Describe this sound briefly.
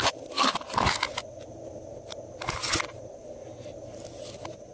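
Hands handling hard plastic slime containers and a plastic bottle.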